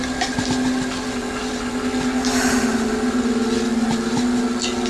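A steady low hum of a few held tones, shifting slightly about halfway through, with faint scattered clicks and a brief hiss.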